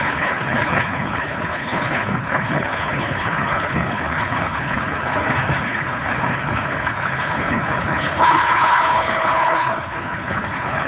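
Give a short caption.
Passenger train running at speed, heard from an open door: a steady rumble and rattle of wheels on the rails.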